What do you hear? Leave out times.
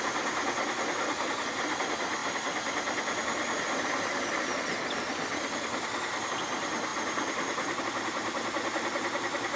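Cordless drill spinning a hole saw through a house's exterior wall to cut the vent-duct hole. It cuts in three runs.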